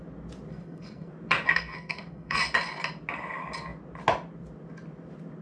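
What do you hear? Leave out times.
Small metal parts of a camera quick-release system clicking and clinking as they are handled and set down on a tile floor. The clicks are scattered and single.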